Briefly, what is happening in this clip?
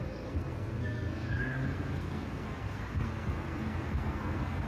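A V3A-93 articulated tram running past amid idling street traffic: a steady low rumble.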